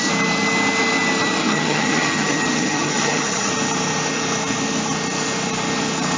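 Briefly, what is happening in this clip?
Benchtop spindle sander running steadily, an oak hammer-handle blank held against its sanding drum to square up its sides. It gives a constant whine over a loud hiss.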